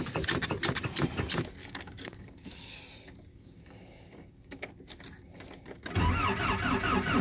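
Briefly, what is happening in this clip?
Nissan 720 pickup's engine cranked by its starter in several long runs with short breaks, not catching: a failed cold start. Heard from inside the cab.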